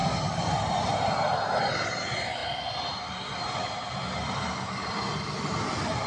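Electric paint spray gun's turbine blower running steadily while spraying paint: a constant rush of air with a low hum and a thin high whine.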